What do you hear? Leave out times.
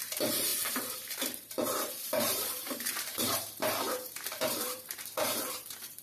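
Perforated steel skimmer scraping the inside of a hot oiled kadai as fried chana dal is scooped out and dropped onto a steel plate, with hot oil sizzling.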